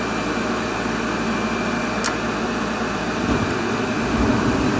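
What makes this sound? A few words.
gas furnace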